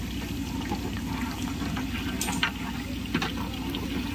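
Chillies and bay leaves sizzling in hot oil in a large aluminium cooking pot, with a few short scrapes of a long steel stirring rod against the pot in the second half, over a steady low hum.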